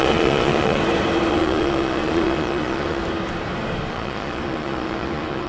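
A train passing and moving away: its rolling noise fades gradually, with a steady hum over it, and the sound cuts off abruptly near the end.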